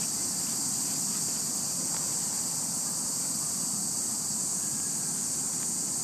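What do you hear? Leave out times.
Steady, high-pitched chorus of insects chirring without a break, over a low rustling hiss.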